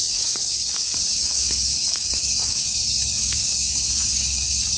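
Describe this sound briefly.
Dense, steady high-pitched chorus of insects, with soft footsteps and a low rumble of wind or handling on the microphone beneath it.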